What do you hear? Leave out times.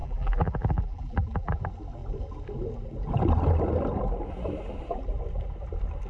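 Underwater sound picked up by a submerged camera.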